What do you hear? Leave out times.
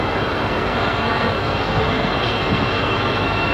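Steady low rumble of trains standing at the station.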